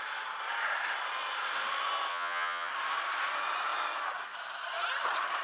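Sur-Ron Light Bee electric dirt bike riding on a gravel and dirt track: a steady hiss of tyres on loose dirt, with the electric motor's thin whine drifting slightly up and down.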